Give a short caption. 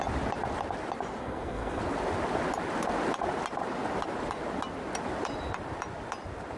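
Fast-flowing river rushing steadily.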